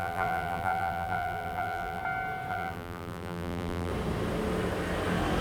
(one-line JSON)
{"title": "Changshun St., Changhua City - in the railroad crossing", "date": "2017-02-15 14:56:00", "description": "On the railroad crossing, The train runs through, Traffic sound\nZoom H2n MS+XY", "latitude": "24.09", "longitude": "120.55", "altitude": "24", "timezone": "Asia/Taipei"}